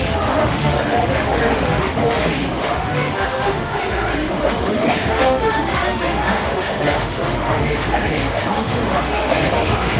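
Many people talking at once: the steady babble of a busy restaurant dining room.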